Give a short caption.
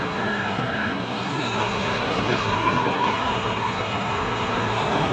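Steady city street traffic at an intersection: motor scooters and cars passing one after another.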